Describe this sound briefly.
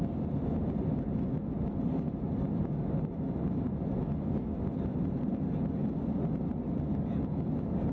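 Steady, loud cabin noise of an Airbus A321-211 at takeoff thrust.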